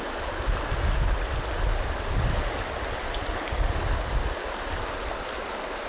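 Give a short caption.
Mountain river flowing over rocks, a steady rush of water.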